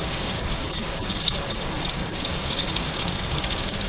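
European hedgehog crunching and chewing dry pellets from a ceramic dish: rapid small crackling clicks that grow busier near the end, over a steady hiss.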